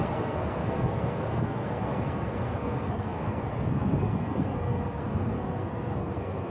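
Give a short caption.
Airbus A340-300 landing, its four CFM56 jet engines going into reverse thrust.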